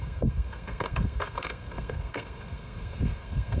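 An EGO 56-volt battery pack being picked up and slid into a cordless chain saw: several sharp, irregularly spaced clicks and knocks.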